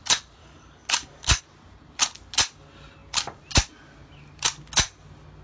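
Mauser C96 pistol's bolt being racked by hand again and again to unload it: pairs of sharp metallic clacks, the bolt pulled back and snapping forward, about five times at roughly one-second intervals. Each cycle ejects an unfired 7.63×25 mm cartridge.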